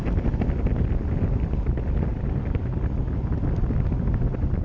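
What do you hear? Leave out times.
Wind buffeting the microphone of a camera on a road bike descending at about 30 mph, a steady low rushing rumble mixed with tyre noise on the asphalt.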